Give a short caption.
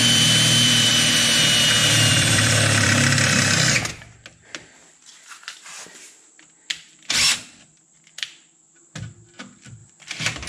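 Cordless drill running under load as it bores a mounting hole into the bus's sheet-metal body.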